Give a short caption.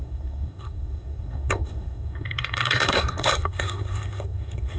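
Handheld paper border punch pressed through the edge of a sheet of paper.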